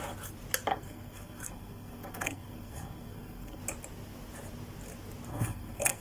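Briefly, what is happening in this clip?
Small scissors snipping a paper post-it note, trimming its edges. Faint, scattered snips.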